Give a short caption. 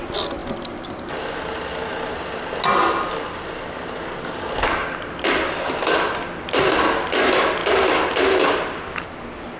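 Hand tools and clamping hardware clinking and clanking against the cast-iron table and angle plates of a horizontal boring mill, as the finished workpiece's setup is taken apart. Scattered metal knocks and rattles.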